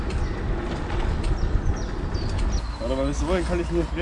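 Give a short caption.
Wind and road rumble on the microphone of a moving bicycle.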